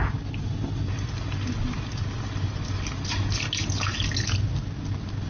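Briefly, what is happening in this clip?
Coconut-milk curry sauce simmering quietly in a frying pan, with scattered small pops and ticks.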